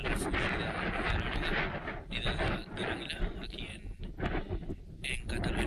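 Wind buffeting the microphone in gusts: a continuous low rumble and rush that rises and falls in loudness.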